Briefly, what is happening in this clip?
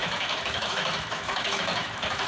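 Homemade spinning magnet machine, driven by small DC electric motors through gears, running with a fast, steady metallic clatter and rattle.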